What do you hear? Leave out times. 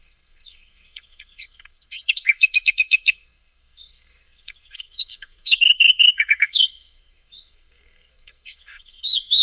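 A songbird singing the same kind of short phrase over and over.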